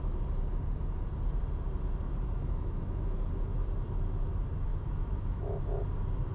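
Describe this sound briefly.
2024 Porsche Cayenne on the move: a steady, even rumble of road and engine noise.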